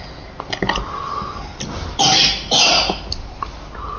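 A man coughing twice in quick succession, a little over two seconds in, between a few faint mouth clicks from eating.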